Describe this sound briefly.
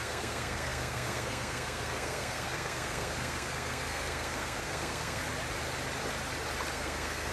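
Small trout stream running steadily: an even, unbroken hiss of moving water.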